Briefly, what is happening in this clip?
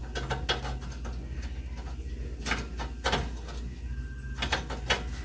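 Hands fitting a new upstream oxygen sensor and handling its wire and plastic connector: scattered light clicks, taps and rubbing, over a low steady hum.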